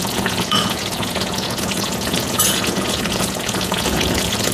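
Salmon and pork belly braising in a clay pot, the sauce boiled down to a thick glaze and bubbling and sizzling steadily. A single sharp clink of the metal spoon against the pot comes about a second in.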